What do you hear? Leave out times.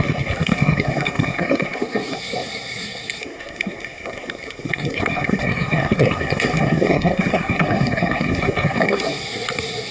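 Scuba diver breathing through a regulator underwater: a short hiss on each inhalation.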